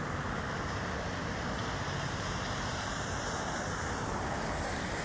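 Steady rush of road traffic with a low engine hum underneath.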